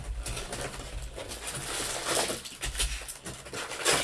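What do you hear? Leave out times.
Plastic-wrapped trading card packs and their cardboard box being handled: wrappers crinkling and rustling, with a few soft thuds as packs are set down on the table.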